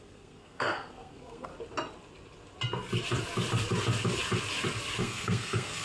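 Ginger-garlic paste sizzling in hot oil in a hammered metal pot, with a sharp knock about half a second in. From about two and a half seconds in it is stirred with a spoon, the sizzle growing louder and the spoon scraping the pot several times a second.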